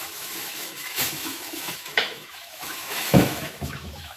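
A utensil stirring a steaming pot, knocking against it three times, the last knock the loudest, over a faint hiss.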